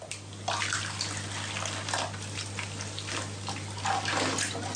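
Water splashing and dripping as soaking, soapy laundry is handled between a vintage Hoover washing machine tub and its spin dryer, over a low steady hum that starts about half a second in.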